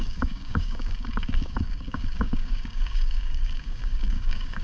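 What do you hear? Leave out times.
Bicycle ride on a paved trail: wind rumbling on the microphone over the tyre and drivetrain noise, with many irregular clicks and rattles from the bike.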